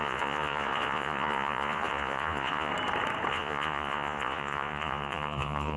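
Crowd clapping and applauding in a gym: a dense patter of many hand claps that thins out near the end.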